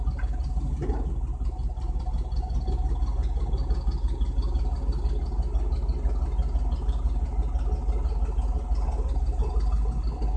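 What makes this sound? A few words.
vehicle engine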